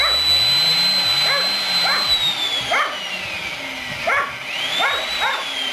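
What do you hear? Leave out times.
Chainsaw running at high revs.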